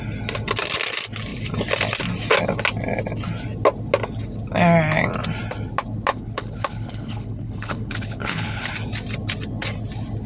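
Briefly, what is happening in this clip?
A deck of tarot cards being shuffled by hand: quick, irregular flicks and snaps of the cards.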